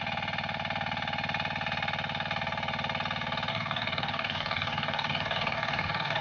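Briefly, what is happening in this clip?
Small 9 hp walk-behind power tiller engine running steadily under load while its rotary tines churn the soil, with a fast rattling firing beat.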